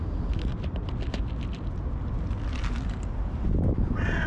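A crow caws once near the end, a harsh call. Under it runs a steady low rumble, with a run of faint clicks in the first couple of seconds.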